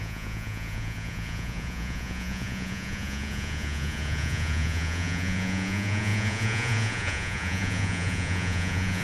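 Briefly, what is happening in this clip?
Engine of the vehicle carrying the camera, pulling along a road with wind rushing past. Its revs sink slowly as it eases off.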